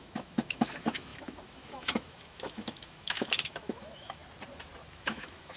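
Irregular light clicks and taps from handling the power-window wiring connector inside the door of a 1991 Ford F-150, with no window motor running.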